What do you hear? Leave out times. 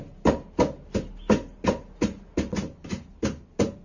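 Wooden pestle pounding pepper in a wooden mortar.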